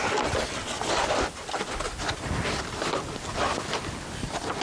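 Plastic headliner panel of a RAM ProMaster van scraping and rustling against the roof trim as it is pushed and tucked into place, with scattered sharp clicks and knocks. The scraping is loudest in the first second and a half, then gives way to quieter rubbing and a few clicks.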